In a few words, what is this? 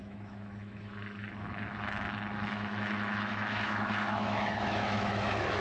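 helicopter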